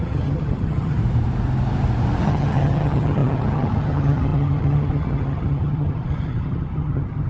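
Road traffic: a motor vehicle's engine drone and tyre noise, swelling slightly as it passes about a third of the way in.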